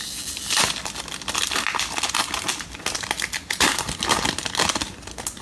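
Foil wrapper of a baseball card pack being torn open and crinkled in the hands: an uneven run of crackling rustles, the loudest about half a second in.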